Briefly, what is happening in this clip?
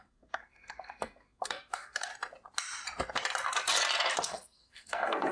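Plastic covers and clips of a Porsche Cayenne LED headlight assembly being unclipped and handled on a wooden bench: irregular sharp clicks and short bursts of plastic clatter with brief quiet gaps between them.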